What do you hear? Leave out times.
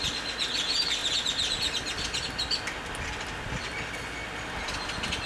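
A flock of great-tailed grackles calling, with rapid clicking chatter and squeaky notes coming again and again, and wings fluttering as the birds hop and flap about.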